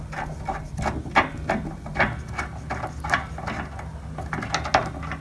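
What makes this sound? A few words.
threaded fitting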